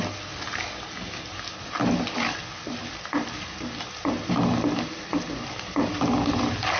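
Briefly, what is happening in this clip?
Spatula stirring chopped onions and green chillies frying in oil in a kadhai: irregular scrapes and light knocks against the pan, a dozen or so, over a faint sizzle.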